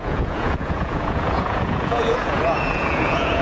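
Outdoor street ambience: a steady low rumble of traffic and wind on the microphone, with faint snatches of voices.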